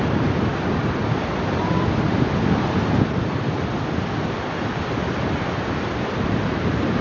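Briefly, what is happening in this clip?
Ocean surf breaking and washing in a steady rush that swells and eases a little, with wind buffeting the camcorder microphone.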